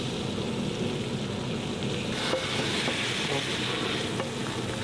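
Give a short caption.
Salmon fillet sizzling steadily in oil in a non-stick frying pan, with a spatula scraping and turning it in the pan.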